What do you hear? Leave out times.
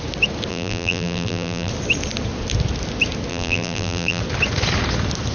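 Eurasian bullfinches feeding on sunflower seeds on snow: frequent small sharp clicks of seeds being pecked and cracked, with short high bird chirps repeating throughout.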